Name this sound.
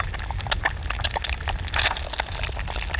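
frying eggs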